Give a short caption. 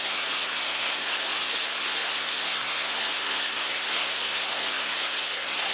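Rapier looms with jacquard heads running in a weaving shed: a loud, steady, dense clatter of many rapid mechanical strokes blending together.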